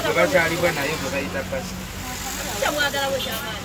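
A man talking, with a steady low drone beneath the voice.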